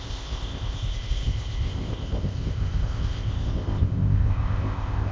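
Fishing reel's ratchet clicker buzzing rapidly as line runs off it, stopping about three and a half seconds in, over steady wind noise on the microphone.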